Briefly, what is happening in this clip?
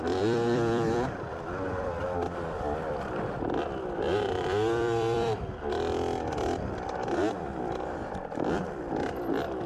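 Small two-stroke engine of a KTM 50 children's dirt bike revving up and down over and over as it is ridden, its pitch rising and falling with each twist of the throttle.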